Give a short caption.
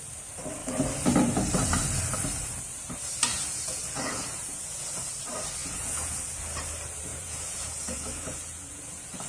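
Sliced leeks sizzling in melted margarine in a pan while a wooden spoon stirs them, scraping and knocking against the pan.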